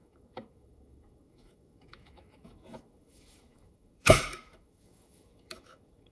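Hammer taps on a steel pin punch, driving the roll pin out of the hook pinion gear on an Elna SU-62C sewing machine's shaft. A few light, faint taps and one much sharper metallic strike about four seconds in.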